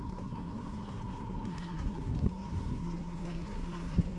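A boat motor running steadily at trolling speed with water splashing and trickling against the hull, and two short knocks about two and a half and four seconds in.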